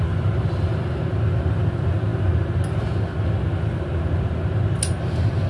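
Steady low machine hum, with two brief clicks about two and a half and four and a half seconds in.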